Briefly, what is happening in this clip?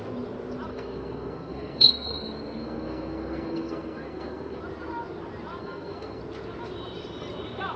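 Voices calling out across an open football pitch, with a low steady background rumble.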